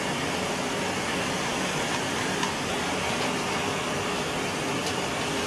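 Handheld electric hair dryer blowing steadily on a dog's fur: a constant rush of air over a faint steady motor hum.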